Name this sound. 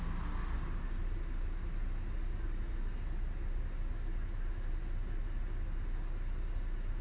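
bus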